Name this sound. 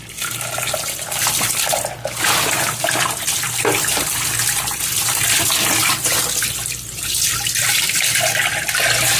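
water tap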